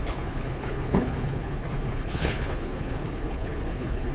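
Kobe Municipal Subway Seishin-Yamate Line train running, heard from inside the car: a steady low rumble of wheels and motors, with a sharp click about a second in and a brief hiss about two and a half seconds in.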